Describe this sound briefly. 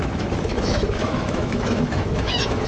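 Aviary budgerigars and zebra finches chattering and calling all at once, many short overlapping chirps and warbles, with repeated bursts of wing flapping as birds take off and flutter about.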